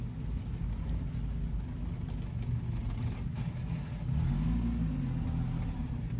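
Off-road vehicle's engine running at low speed, heard from inside the cabin while crawling along a rough track, with a brief rise and fall in engine speed about four seconds in.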